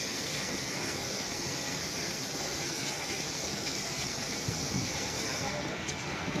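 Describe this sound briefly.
Heavy metal-turning lathe running steadily, a continuous mechanical rumble and rattle.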